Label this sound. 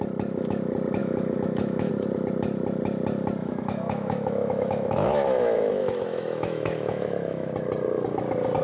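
chainsaw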